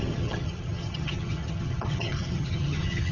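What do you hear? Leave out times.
Wet handling of a freshly split eel on a wooden board as its innards are pulled out.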